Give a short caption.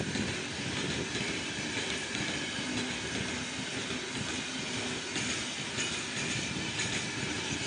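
Freight train of open-top gondola wagons rolling steadily past: a dense rumble of steel wheels with clicks over the rail joints.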